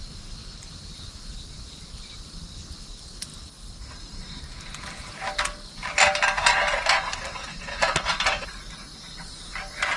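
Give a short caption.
Small clicks and rustles of a thin wire and an S-hook being handled and tied onto a metal hanging-rack bar.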